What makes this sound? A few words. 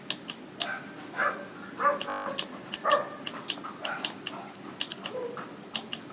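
computer input clicks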